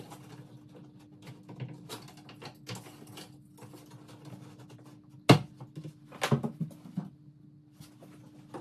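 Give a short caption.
Scattered taps, clicks and knocks of hand work on a door jamb being shimmed and set in its opening.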